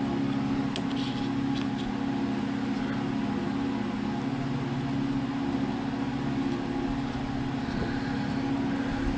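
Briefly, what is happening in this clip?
Steady machine hum with several fixed tones.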